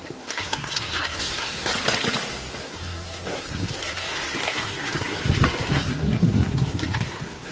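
Water poured from a plastic bucket into a large metal pot packed with corn cobs, splashing and trickling, heavier for a stretch about five seconds in.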